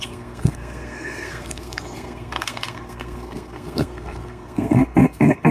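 Foil snack pouch crinkling and rustling as it is handled and opened, with a run of louder crackles near the end.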